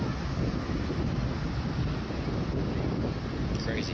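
Wind blowing across a phone's microphone: a loud, uneven rush of noise, heaviest in the low range.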